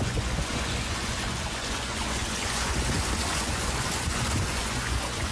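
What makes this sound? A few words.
wind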